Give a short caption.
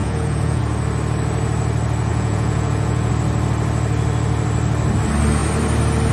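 Hydraulic scrap-car baler running with a steady machine drone while its press lid crushes a car body.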